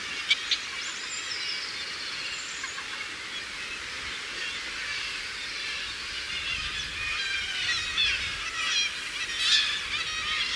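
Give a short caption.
Many seabirds calling at once: a dense, overlapping chatter of calls.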